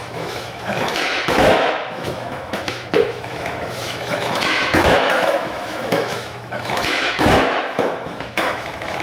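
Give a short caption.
Skateboard wheels rolling on a concrete floor, with the board clacking and slapping down on the concrete several times as the skater sets up and tries flip tricks.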